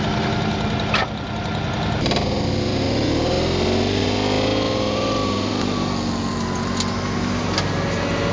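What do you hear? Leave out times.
ATV engine running under heavy load as it drags a weight-transfer pulling sled, its pitch climbing and sagging with the revs. The sound changes abruptly several times.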